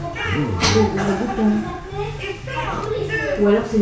Court-St.-Étienne, Belgique - Family life
A classical family life in Belgium. In a peaceful way of life, people discuss and young children plays.